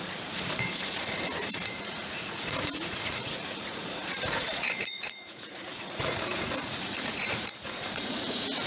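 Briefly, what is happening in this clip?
A rag rubbing oil over a cast-iron Dutch oven, with scattered sharp clinks and knocks of the iron as the pot is handled and turned upside down.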